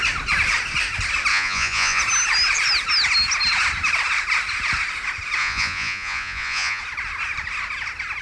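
Outdoor ambience of many small birds chirping and calling together, with one songbird's high whistled phrase of falling notes about two to three seconds in and a low rumble beneath; it starts abruptly and eases slightly towards the end.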